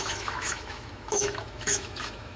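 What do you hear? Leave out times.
Creamy bow-tie pasta being stirred in a stainless steel pot: irregular wet squelching, with a few sharp clinks of the utensil against the pot.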